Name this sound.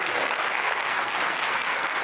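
applause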